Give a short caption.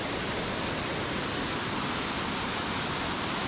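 Waterfall rushing: a loud, steady roar of falling water that does not let up.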